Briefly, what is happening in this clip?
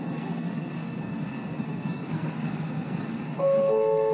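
Inside a Man'yōsen De7070 tram running on the line, with the steady rumble and hum of its old-style nose-suspended traction motors and wheels.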